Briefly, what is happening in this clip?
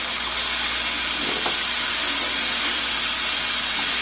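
Water from a garden hose running into a plastic-lined tank.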